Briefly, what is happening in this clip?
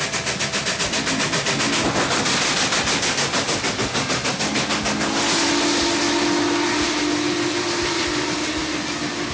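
Norfolk & Western Class J 611 steam locomotive working hard as it approaches and passes close, its exhaust beating in a fast, even rhythm and growing louder.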